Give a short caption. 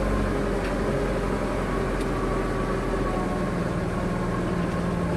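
Vehicle engine running steadily while driving, its pitch drifting up and down with speed.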